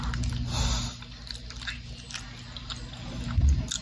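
Close-up eating sounds: a person biting and chewing a piece of chicken held in the fingers, with scattered small mouth clicks. A short low thump about three and a half seconds in.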